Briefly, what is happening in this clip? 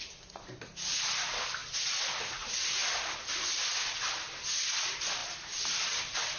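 Water running from a garden hose onto a concrete floor.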